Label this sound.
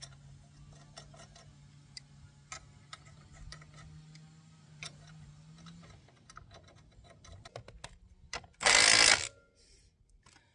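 wheel fitting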